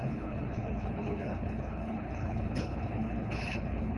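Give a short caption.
Cabin sound of a Heuliez GX427 articulated bus under way: a steady engine and road drone with a low hum.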